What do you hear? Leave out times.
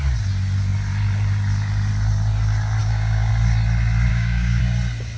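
Honda Monkey mini motorcycle's small single-cylinder four-stroke engine running steadily as it rides past.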